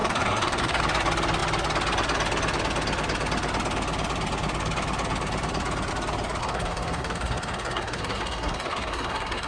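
Small engine of a mini tractor running steadily.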